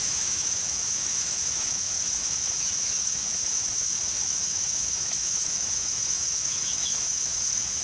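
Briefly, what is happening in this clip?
Steady, high-pitched insect chirring over a faint low rumble, with a few short high chirps scattered through.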